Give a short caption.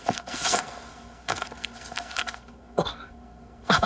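Books and paper files being handled and leafed through in a cardboard storage box.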